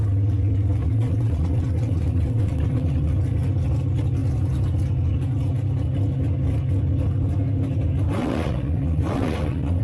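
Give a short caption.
Dragster engine running loud and close to the onboard microphone with a steady low drone.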